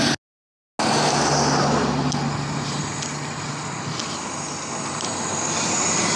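A car approaching up a road, its engine and tyre noise swelling toward the end. The sound drops out to silence for about half a second near the start.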